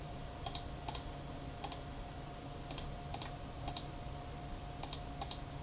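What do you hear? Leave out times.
Computer mouse and keyboard clicks.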